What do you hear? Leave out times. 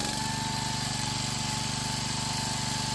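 Garden tractor engine running steadily under load as the tractor drives through a mud hole.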